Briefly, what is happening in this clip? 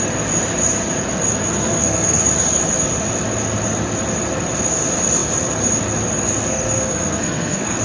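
Steady jet-like whine over a continuous rumble and hiss from an airliner being de-iced by a spray truck.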